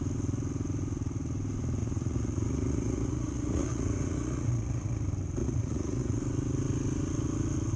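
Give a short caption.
Yamaha TT-R125's single-cylinder four-stroke engine running under the rider on a dirt road, its pitch rising and falling with the throttle, with a few knocks from the rough surface. A steady high whine runs underneath.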